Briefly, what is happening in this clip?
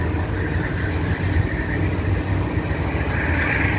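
VIA Rail passenger train pulling away.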